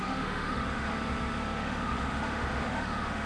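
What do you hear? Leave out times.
John Deere compact tractor's diesel engine running steadily, with an uneven low throb, while the front loader raises the grapple.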